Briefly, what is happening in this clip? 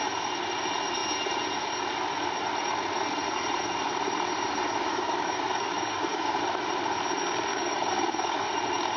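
Sikorsky S-64 Skycrane helicopter hovering together with a smaller helicopter: a loud, steady rotor and engine drone with a steady high whine over it.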